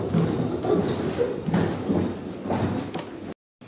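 Wooden anti-roost bar of an old chicken feeder being turned by hand, giving irregular wooden knocks and thuds as it rolls in its end brackets. The sound cuts off suddenly near the end.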